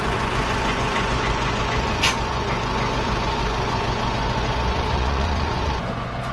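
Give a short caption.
Engine of a truck-mounted aerial work platform running steadily. Its tone and level shift abruptly a few times.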